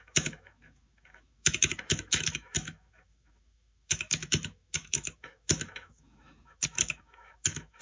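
Clicky round typewriter-style keys of a desktop calculator being pressed in quick runs of key presses as a sum is entered, with short pauses between the runs.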